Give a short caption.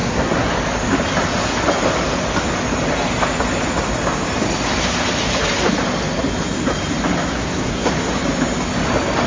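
Automated soldering robot and its production line running.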